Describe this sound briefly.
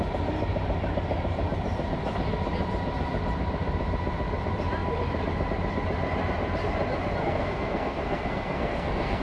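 Passenger train running along the rails, heard from inside the carriage: a steady rumble of wheels and running gear.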